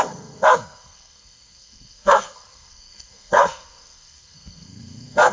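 A dog barking five times: two quick barks close together, then three single barks spaced one to two seconds apart.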